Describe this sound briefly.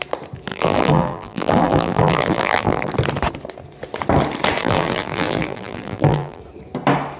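Plastic wrapping and cardboard packaging crinkling and rustling in irregular bursts as they are handled, with occasional sharp cracks and knocks.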